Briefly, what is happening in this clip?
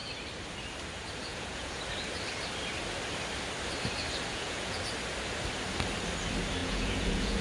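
Forest creek ambience.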